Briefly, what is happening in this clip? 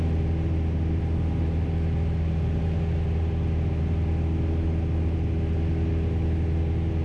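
Piper PA-28 light aircraft's piston engine and propeller heard inside the cabin, a steady, even drone with a deep hum. The aircraft is climbing on engine power after takeoff.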